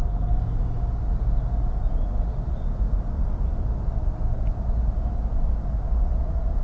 05:00 Berlin, Königsheide, Teich - pond ambience